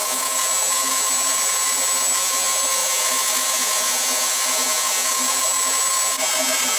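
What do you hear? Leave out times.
Sherwood 13-inch helical spiral-head thicknesser running with a dust extractor, a steady machine whine with a high tone over an even rushing noise, as a rough jarrah board is fed through for a first planing pass.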